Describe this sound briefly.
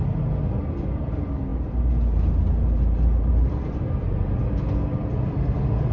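Scania L94UB bus's DC9 five-cylinder diesel engine running under way, heard from inside the cabin, with a steady low rumble.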